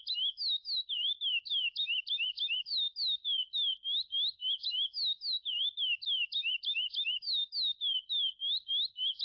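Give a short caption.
Curió (chestnut-bellied seed finch) singing.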